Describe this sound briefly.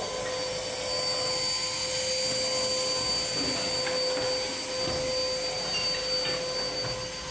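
A steady machine whine, like an electric motor running, with scattered knocks and clatters.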